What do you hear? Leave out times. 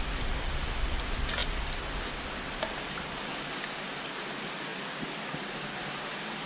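Steady rushing hiss of running water from the aquarium sump system.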